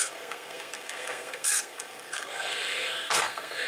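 Steam iron on a wool pressing mat steaming fabric from the back to fuse wool appliqué motifs: short puffs of steam, then a steady hiss from about two and a half seconds in, with a single knock of the iron against the board a little after three seconds.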